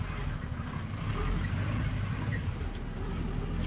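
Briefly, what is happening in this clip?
Maruti Gypsy's engine running at low revs as it crawls over a rocky streambed, with scattered clicks and knocks of the tyres on stones.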